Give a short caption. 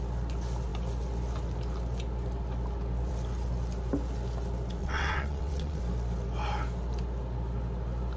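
Eating sounds from chicken wing adobo eaten by hand: a few short wet smacks and chewing noises over a steady low hum.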